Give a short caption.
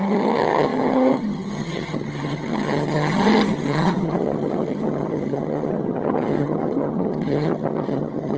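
A 4x4 off-road vehicle's engine revving up and down again and again under load.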